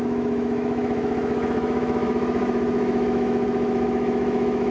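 A carbureted 1982 MerCruiser 5.7-litre 260 hp V8 marine engine running steadily on a test stand, at an even, unchanging speed.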